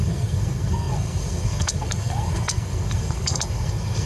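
Outdoor ambience: a steady low rumble, with a handful of sharp clicks and a couple of faint short chirps.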